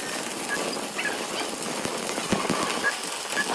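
Electric arc welding on a truck axle: a steady hiss with irregular sharp crackles from the arc.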